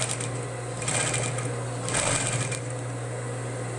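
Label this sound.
sewing machine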